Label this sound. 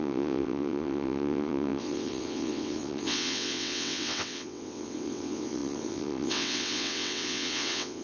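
welder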